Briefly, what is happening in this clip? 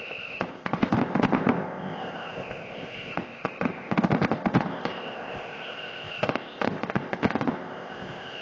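Daylight fireworks display.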